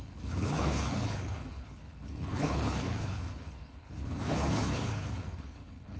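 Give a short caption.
Buell Cyclone's 1200cc Harley-Davidson V-twin, fitted with a Buell race exhaust and a Mikuni HSR42 flatslide carburettor, idling steadily.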